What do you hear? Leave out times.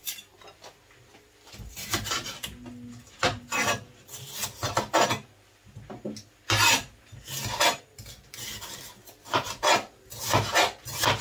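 Kitchen knife slicing a red bell pepper on a cutting board: a run of short, irregular cuts, each a quick knock of the blade on the board.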